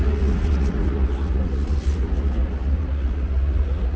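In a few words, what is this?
cat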